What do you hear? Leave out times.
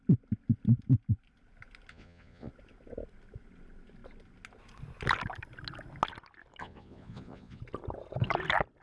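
Water gurgling and sloshing heard from underwater.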